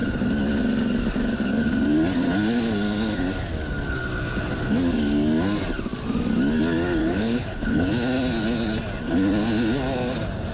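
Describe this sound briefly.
2006 Yamaha YZ250 single-cylinder two-stroke dirt bike engine with an aftermarket DEP expansion-chamber pipe, revving up and down again and again as it is ridden across loose gravel, its pitch rising and falling with each blip of the throttle.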